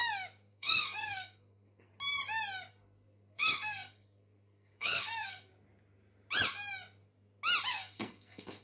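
Rubber squeaky dog toy squeezed seven times, about one squeak every second and a half, each squeak dropping in pitch as it ends.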